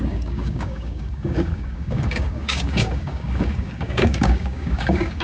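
Footsteps on a wooden plank boardwalk: irregular knocks of shoes on the boards over a steady low rumble, with a louder knock at the very end.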